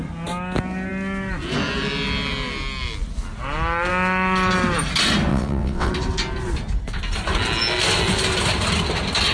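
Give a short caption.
Herd of cattle mooing over and over, many long calls overlapping one another.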